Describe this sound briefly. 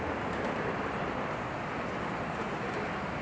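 Steady, distant rush of a Boeing 787-9's jet engines at low taxi thrust.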